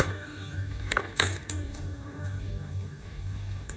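Light handling noises: a few soft clicks and rustles as a USB charging cable is moved about over plastic packaging, over a steady low hum.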